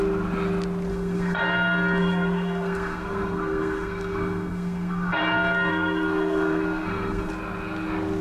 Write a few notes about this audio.
a walk: funeral bells of local church, holy spring and crows